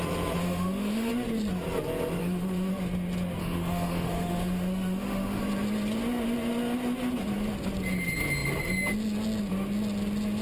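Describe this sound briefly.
Citroën C2 R2 rally car's 1.6-litre four-cylinder engine heard from inside the cabin, driven hard on a stage. The engine note climbs and drops repeatedly with the gear changes.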